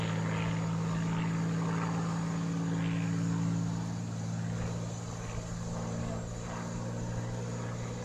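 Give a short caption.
A Spitfire's piston engine and propeller heard from the ground as it flies a display.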